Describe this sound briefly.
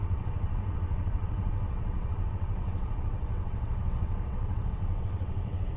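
Refrigeration unit of a POLAIR commercial refrigerated cabinet running.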